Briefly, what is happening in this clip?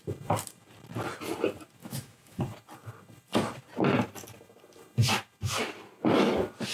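A steel scraper blade being worked under the damaged, lifting surface layer of a particleboard tabletop, prying and scraping it loose. It makes a string of irregular scrapes, taps and knocks.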